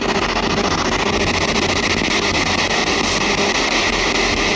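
Spirit box (ghost box) radio sweeping the band: a loud, steady hiss of static, chopped into rapid even pulses as it jumps from frequency to frequency.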